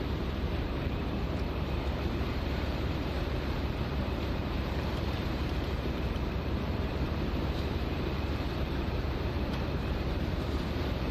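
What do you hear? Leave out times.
Steady low rumble of a ship's engine under a constant wash of sea and wind noise.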